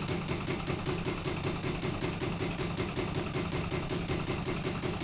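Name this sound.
Stirling engine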